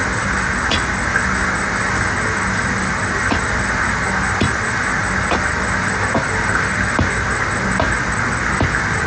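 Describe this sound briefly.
Hand tool striking into the ground while someone digs.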